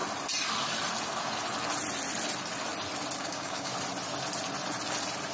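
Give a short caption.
Baby corn sizzling in oyster sauce in a metal wok.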